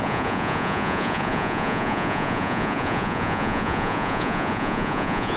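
Steady rushing outdoor noise of river water running over rocks, mixed with road traffic, with a few light knocks near the start and toward the end.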